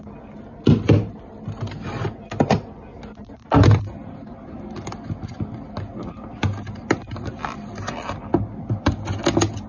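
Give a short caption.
Plastic food containers and bowls knocked and shifted on refrigerator shelves.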